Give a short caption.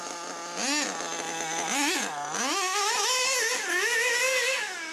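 CRE-tuned Novarossi 528 nitro engine in a Hyper 9 RC buggy, revving up and down over and over as the buggy drives.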